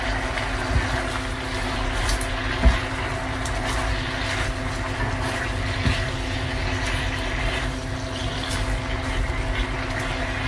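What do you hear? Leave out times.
Stir-frying: a silicone spatula stirring tempe and potato crisps in a nonstick wok over a steady hum and hiss, with a few sharp knocks of the spatula against the pan.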